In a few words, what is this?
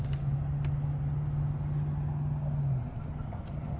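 motor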